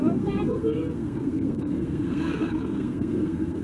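Steady low rumble of motorboats on a busy lake, with water lapping close by. Faint distant voices call out in the first second and again about halfway.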